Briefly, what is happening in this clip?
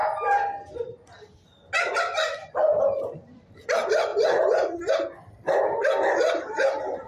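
Dogs in a shelter kennel barking in repeated volleys of several barks each, with short pauses between them.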